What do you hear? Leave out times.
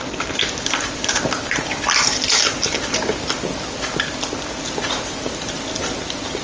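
A dog eating, chewing small pieces of food with irregular sharp bites, over a faint steady hum.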